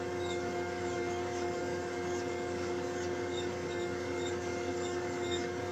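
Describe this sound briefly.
McCormick XTX tractor running steadily under load as it pulls a disc harrow, heard from the cab, a constant drone with a steady whine in it. Faint high squeaks recur irregularly throughout.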